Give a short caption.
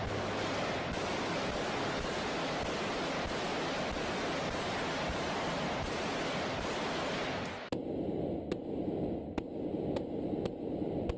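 Repeated rifle fire from an AK-style rifle, the rounds striking an armored SUV's bullet-resistant windshield. First comes a dense run of overlapping shots.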